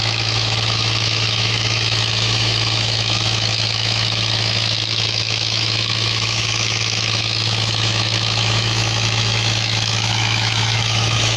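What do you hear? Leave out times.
VST Shakti Viraj 50 hp tractor's diesel engine running steadily as it drives loaded with sugarcane across a field, a constant low drone.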